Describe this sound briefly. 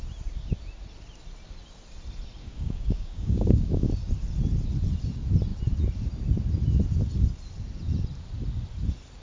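Wind buffeting the microphone in gusts.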